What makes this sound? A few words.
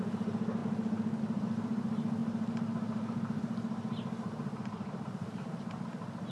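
songbird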